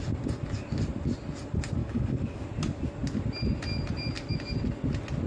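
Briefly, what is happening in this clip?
Light clicks and rattles of the drill's plastic gearbox and clutch collar being handled and turned in gloved hands, over a steady rumbling background noise.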